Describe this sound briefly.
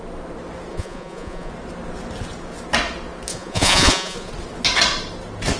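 Tarot cards being handled and laid out on a table: scattered soft slaps and rustles of card stock.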